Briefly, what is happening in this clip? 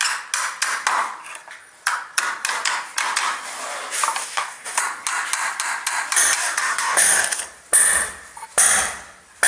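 Small nails being driven into a thin wooden box lid by striking them with a pair of pliers used as a hammer.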